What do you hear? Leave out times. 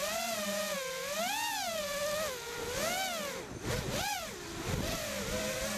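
FPV freestyle quadcopter's brushless motors and propellers, with ESCs on FETtec Alpha firmware, whining continuously.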